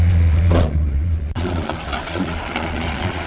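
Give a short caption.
Heavy diesel construction machinery running.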